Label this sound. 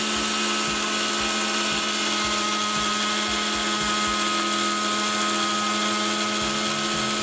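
mixer grinder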